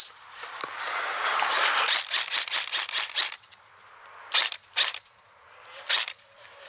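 Airsoft guns firing: a quick string of about nine sharp shots about one and a half seconds in, then four single shots spaced a second or so apart.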